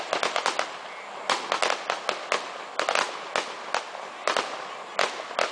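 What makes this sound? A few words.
fireworks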